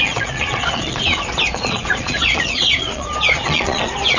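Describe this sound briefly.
A brood of young chicks peeping constantly: many short, high peeps overlapping one another.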